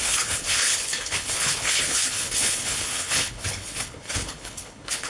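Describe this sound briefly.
Crumpled aluminium foil crackling and rustling in irregular bursts as hands press and rub it down onto a sheet of paper.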